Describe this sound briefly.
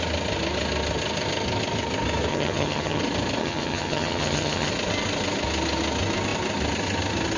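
Rice combine harvester's diesel engine running steadily.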